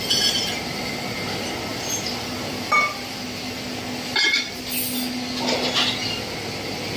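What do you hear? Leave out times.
Drawn aluminium pressure-cooker pieces clinking and knocking with a bright metallic ring as they are handled and set down on the bed of a hydraulic draw press, about a dozen irregular strikes. Under them the press's electric hydraulic power pack hums steadily.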